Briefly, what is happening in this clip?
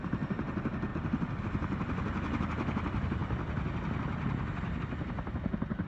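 Boeing CH-47 Chinook tandem-rotor helicopter flying in low and hovering.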